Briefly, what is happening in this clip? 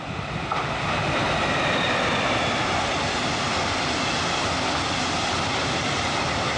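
A locomotive-hauled double-deck passenger train passing at speed.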